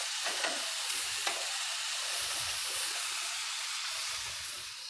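Chopped onions sizzling steadily in hot oil in a frying pan on high heat as they brown, with a few soft scrapes of a wooden spatula in the first two seconds. The sizzle eases slightly near the end.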